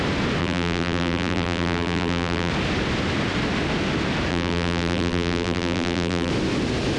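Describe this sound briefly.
Steady, loud rush of airflow and engine noise on a camera mounted on the outside of a light propeller aircraft in flight, mostly a low, even roar with no distinct engine tone.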